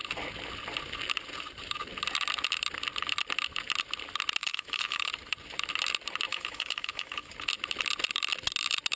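Mountain bike rolling down a bumpy dry dirt trail: a continual irregular clatter and rattle of the bike over the ground, with steady tyre and riding noise underneath.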